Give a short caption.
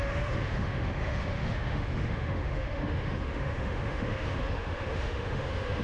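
Wind buffeting the microphone of a moving mountain bike's action camera, over the rolling noise of the tyres on dirt road.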